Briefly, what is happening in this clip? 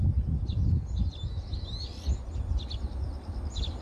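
Small birds chirping and singing in many short, quick calls, over a low, uneven rumble.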